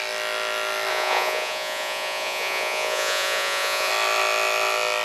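Electric pet grooming clippers running steadily while shaving the fur on the top of a small dog's front foot. The motor stops suddenly near the end.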